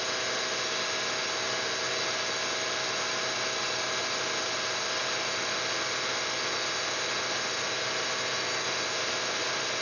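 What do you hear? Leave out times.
A Bacharach diesel injection test stand running a Bosch VE rotary injection pump, a steady mechanical whine and hiss of the drive and the injectors spraying into the test cylinders.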